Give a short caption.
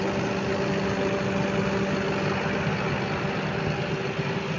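John Deere 7930 tractor's six-cylinder diesel engine running steadily, heard up close, with a steady hum at several pitches over a broad mechanical noise.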